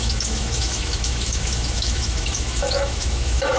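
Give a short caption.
Hot oil sizzling steadily in a skillet as sautéed onion and bell pepper strips are lifted out with a slotted spoon, with occasional clicks and scrapes of the spoon against the pan.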